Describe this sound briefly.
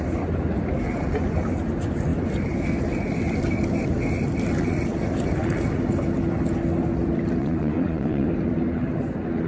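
Steady wind rumble on the microphone over water noise.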